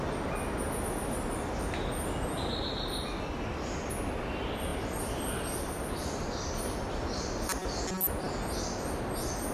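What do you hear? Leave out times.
Natural soundscape: a steady rushing noise under many short, very high chirps repeated over and over from small animals.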